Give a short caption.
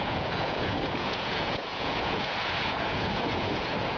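Wind of about 90 mph buffeting a 40 x 80 clear-span structure tent, heard from inside.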